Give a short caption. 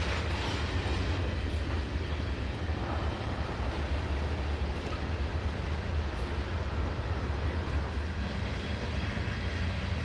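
Freight train cars rolling past close by: a steady rumble of steel wheels on rail with some clatter.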